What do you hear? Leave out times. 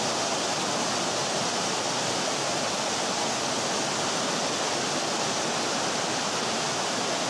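Water pouring over a small cascade in a mountain stream.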